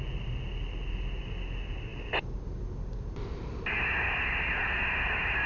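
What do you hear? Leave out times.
Handheld ham radio receiving a weak FM return transmission: a steady hiss of static with little clear voice.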